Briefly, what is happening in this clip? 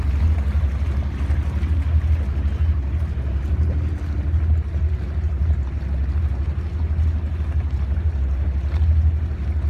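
Sailing catamaran under way: a steady low rumble with water rushing and swishing along the hulls.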